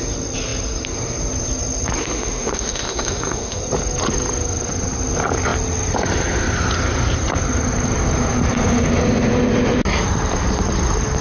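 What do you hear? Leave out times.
Steady high-pitched chirring of insects, with scattered clicks and footsteps on dry dirt.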